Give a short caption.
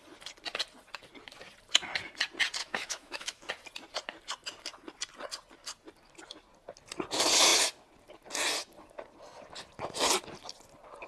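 Close-miked eating sounds from two people chewing and slurping, noodles and spoonfuls of a thin soup taken from a glass cup, in irregular bursts.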